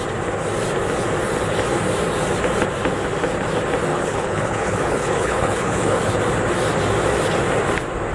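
Chalkboard being wiped clean: a steady scrubbing rub across the board that eases off about 7.5 s in, followed near the end by a brief louder sound.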